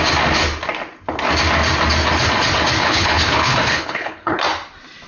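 Hand-pulled cord food chopper whirring and rattling as its blades spin, mincing ginger, garlic and chili, in two long runs of rapid pulls with a short break about half a second in. It stops near the end, with a couple of short knocks.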